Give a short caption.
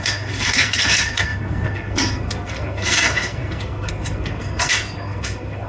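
Black metal frame tubes of a swing chair clinking and knocking as they are handled and fitted together: a handful of sharp metallic clicks.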